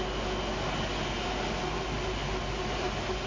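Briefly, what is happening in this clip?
Steady drone of a running dog food production line's machinery: a constant mid-pitched hum with a fainter high whine above it, over low rumble and hiss, unchanging throughout.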